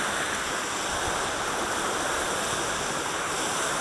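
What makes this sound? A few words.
rushing water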